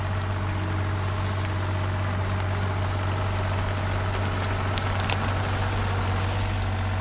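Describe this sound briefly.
Takeuchi TB235-2 mini excavator's diesel engine running steadily as the machine works.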